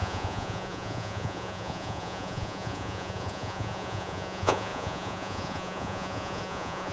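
A vehicle engine idling steadily with a low hum. One sharp click almost four and a half seconds in.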